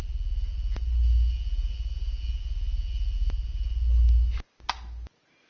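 Low, loud suspense rumble of a horror-film soundtrack, swelling every few seconds under a thin steady high tone. It cuts off abruptly about four and a half seconds in after a short sharp burst.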